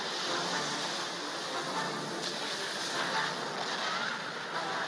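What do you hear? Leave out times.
Steady rushing roar of floodwater surging through a ship's corridor.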